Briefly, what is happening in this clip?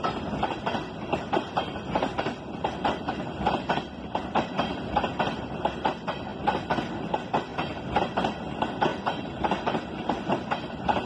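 A diesel locomotive, a DF7G-C, sounds its horn in one blast.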